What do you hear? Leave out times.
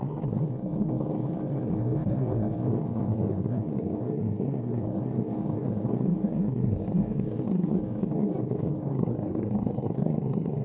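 Motorcycles riding at road speed: wind rushing over the microphone on top of a steady engine hum.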